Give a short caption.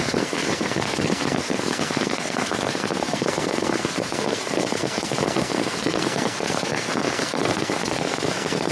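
Snow falling thickly onto apple tree leaves and wet ground, a steady patter of many small hits.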